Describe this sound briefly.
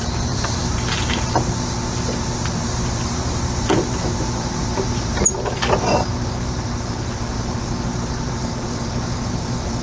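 Scattered sharp clicks and knocks of hand tools (pliers and cutters) working on a freshly sand-cast bronze piece clamped in a steel bench vise, over a steady machine hum.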